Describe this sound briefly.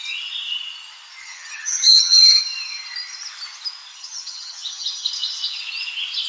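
Birds singing and calling.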